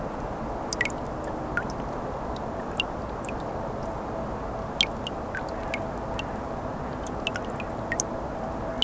Kaunas, Lithuania - Melting ice plates dripping
Water dripping from the melting ice plates on the shore of Neris river. Recorded with ZOOM H5.
Kauno apskritis, Lietuva, 23 February 2021, 17:54